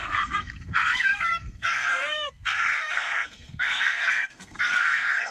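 A series of about six loud animal calls, roughly one a second, each lasting about half a second.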